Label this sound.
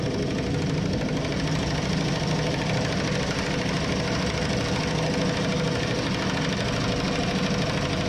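machine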